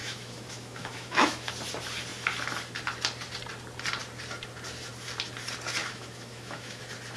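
A packed camp cook kit in a drawstring stuff sack being handled and lifted: soft rustling of the fabric with a few light clicks and knocks, the sharpest about one and a half seconds in. A faint steady low hum sits underneath.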